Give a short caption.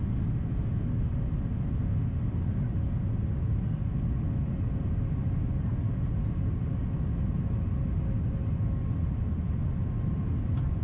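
Steady cabin noise inside an Airbus A350-1000 in flight: an even low rumble of airflow and its Rolls-Royce Trent XWB-97 engines, with a faint steady hum above it.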